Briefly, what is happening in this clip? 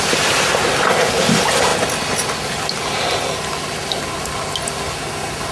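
Small drips and light splashes of shallow river water around hands holding an Atlantic salmon in the current while it recovers.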